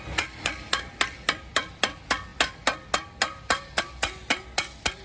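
A metal pan banged repeatedly in a steady beat of about four strikes a second, each hit ringing briefly: protest pot-banging close to the microphone.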